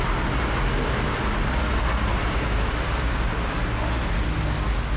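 Steady low rumble and hiss of a metro train running away along an elevated viaduct. It fades only slightly as the train draws off into the distance.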